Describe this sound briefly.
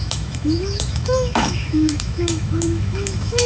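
Irregular light clicks and taps of hands handling a chainsaw's metal and plastic parts while it is being cleaned. A bird calls throughout in short, repeated low notes.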